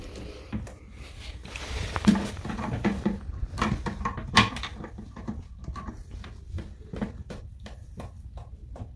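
Irregular clicks and knocks of plastic being handled as a bidet attachment is fitted and tied in place on a toilet, with two louder knocks about two and four and a half seconds in.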